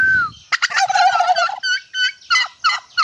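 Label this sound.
turkey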